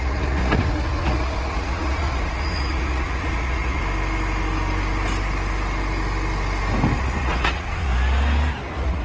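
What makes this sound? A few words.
garbage truck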